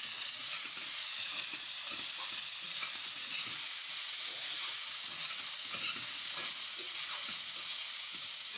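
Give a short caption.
Chopped vegetables sizzling in hot oil in a steel kadai, stirred with a metal perforated spatula that scrapes and knocks against the pan again and again.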